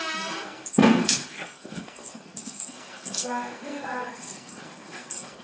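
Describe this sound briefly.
A Yorkshire terrier and a cavachon playing, giving short whines and growly vocal noises.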